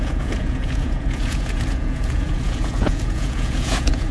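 Scissors cutting through a plastic courier mailer, then plastic crinkling as the box is pulled out, with the loudest crinkle near the end, over a steady low rumble.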